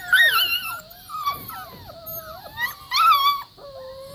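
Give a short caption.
Brittany puppies whining, high cries that slide up and down and overlap one another.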